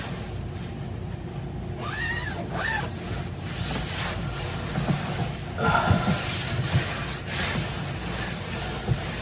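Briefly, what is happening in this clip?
Hammock fabric and bug net rustling as a person climbs in and settles, with the bug-net zipper drawn along from the inside. It comes as a string of short swishes and a few light clicks.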